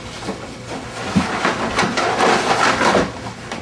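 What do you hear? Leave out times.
Indoor handling sounds.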